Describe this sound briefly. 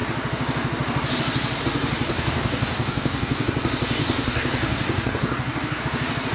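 Homemade engine-driven circular saw ripping logs lengthwise: the engine runs steadily with a fast, even beat, and the high hiss of the blade in the wood comes and goes several times as the logs are fed through.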